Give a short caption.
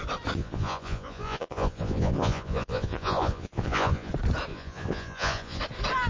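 Players calling and shouting to each other across a grass football pitch during play, with scattered short thumps.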